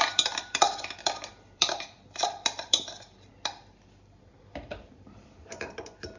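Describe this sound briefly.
A metal spoon scraping minced veal and pancetta out of a hand-blender chopper bowl into a ceramic bowl: a string of clinks and knocks.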